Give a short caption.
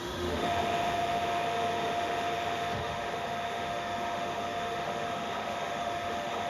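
Harrison M400 lathe running while a threading tool cuts an M24 x 1.5 thread along a long, unsupported bar.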